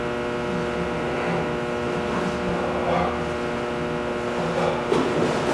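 Steady electrical mains hum, with a few faint soft sounds and a slightly louder one about five seconds in.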